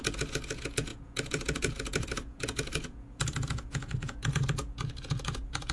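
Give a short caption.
Typing on a Vortex Poker 3 60% mechanical keyboard with tactile Cherry MX Brown switches, OEM-profile ABS keycaps and a steel case: a steady patter of key clicks with a few short pauses.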